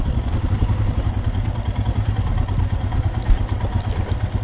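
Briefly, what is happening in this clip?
Motorcycle engine, a Royal Enfield, running at low speed on a rough, muddy dirt track, a steady low pulsing with some rattle.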